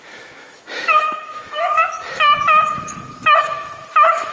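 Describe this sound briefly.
Beagles baying as they run a hare on scent.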